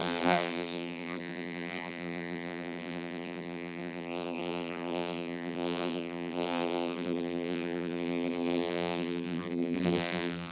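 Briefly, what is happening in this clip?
Suzuki V-Strom SX 250's single-cylinder engine revved up and down again and again while the bike is stuck in a mud pit and is being pushed free.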